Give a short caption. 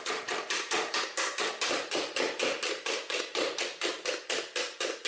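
Egg whites being beaten by hand with a spiral coil whisk in a bowl.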